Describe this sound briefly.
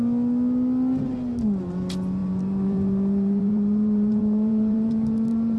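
Toyota Altezza's Beams 3S-GE four-cylinder engine heard from inside the cabin on a full-throttle quarter-mile run. Its pitch climbs through the gears.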